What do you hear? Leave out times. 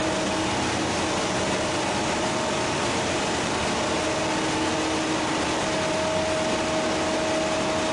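Fourdrinier paper machine running: a steady, dense mechanical hum and rush of rolls and drives, with a whine that fades in and out.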